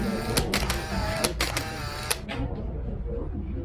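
A rapid run of camera shutter clicks, several sharp clicks in quick succession over the first two and a half seconds, with voices of the gathered crowd behind them; the background then fades toward the end.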